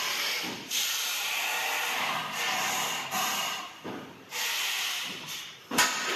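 A hissing noise that comes and goes in several stretches, then two sharp knocks about half a second apart near the end as a mallet strikes the steel folding-hinge fitting, seating it on the scooter's steering tube.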